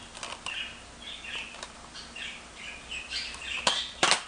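Handling of plastic Blu-ray cases: two sharp clacks about four seconds in, over a run of faint, short high chirps. A pitched, voice-like call begins right at the end.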